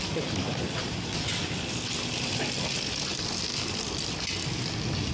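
Crackly rubbing and handling noise from a handheld camera carried while walking on a paved street, with a couple of sharp knocks near the end.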